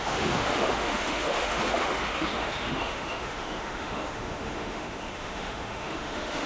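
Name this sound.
rushing noise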